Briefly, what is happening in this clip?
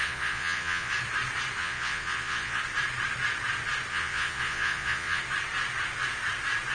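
Empty HO scale model coal hoppers rolling along the track: a steady metallic rolling clatter of small wheels on rail, with rapid fine clicks and a low hum underneath.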